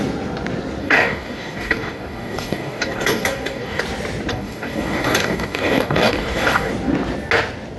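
A few sharp knocks and clacks of objects being handled, the loudest about a second in and near the end, with softer rustling and clatter between.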